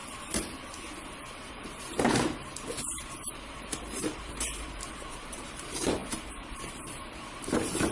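A cardboard toy box being handled and turned over: a handful of knocks, taps and rubbing sounds, the loudest about two seconds in, over a faint steady hum.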